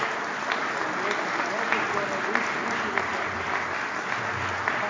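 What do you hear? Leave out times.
Audience applauding steadily: dense, even clapping.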